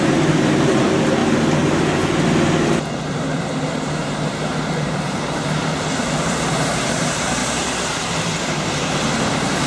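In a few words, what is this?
bus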